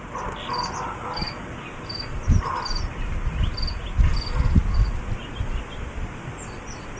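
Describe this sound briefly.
Nature soundtrack of a dog-sitter DVD playing through a TV.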